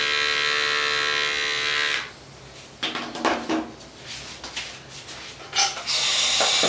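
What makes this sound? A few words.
hair clippers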